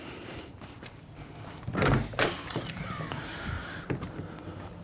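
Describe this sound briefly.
Aluminium enclosed trailer doors being unlatched and swung open.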